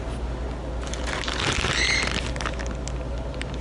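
Plastic bag and folded paper slip rustling and crinkling as a number slip is pulled out and unfolded, starting about half a second in and loudest around the middle.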